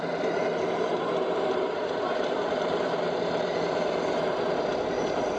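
Sound module of a radio-controlled MAN tractor unit playing a steady diesel truck engine sound as the model rolls slowly.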